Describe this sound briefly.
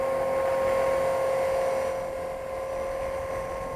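Tarot 450 electric RC helicopter in flight: a steady whine from its motor and rotors.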